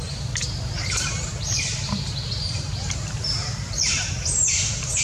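Repeated high-pitched animal chirps, each a short falling squeak, coming several times a second and loudest near the end, over a low steady background rumble.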